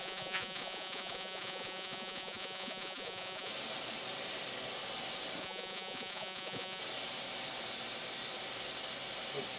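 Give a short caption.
Vacuum cleaner running steadily, its hose nozzle held to a circuit board and drawing air through the board's holes: a steady hiss. It is sucking excess conductive ink out of the through-holes so that they are clear before copper plating.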